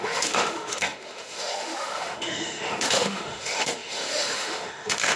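A fingerboard clacking on a wooden-framed board with a woven mat: several sharp, unevenly spaced knocks, a pair near the start and single ones at about a half, two and a half, three and a half and four and a half seconds in.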